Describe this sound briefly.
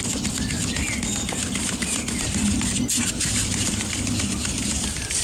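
Flour being sifted through a wooden-rimmed sieve shaken by hand over an enamel basin: a soft patter of light taps and rustling.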